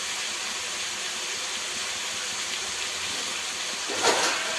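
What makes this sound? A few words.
frying food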